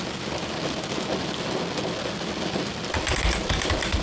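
Fast typing on a computer keyboard: a quick run of clicks starting about three seconds in, over a faint steady hiss.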